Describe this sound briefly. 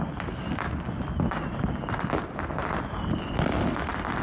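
Many fireworks and firecrackers going off at once: a continuous crackle of sharp bangs with louder booms now and then. A high warbling tone runs steadily underneath.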